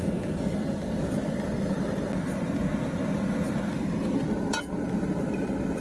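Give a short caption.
Burner of a Camp Chef Denali Pro 3X propane camp stove burning with a steady, loud rushing noise.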